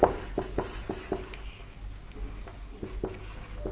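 Marker pen writing on a whiteboard: a run of short, faint strokes and taps as the words are written.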